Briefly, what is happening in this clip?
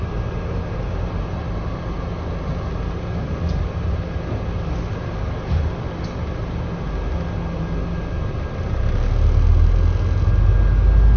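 Scania double-decker bus's five-cylinder diesel engine heard from the upper deck, running steadily with a faint constant whine.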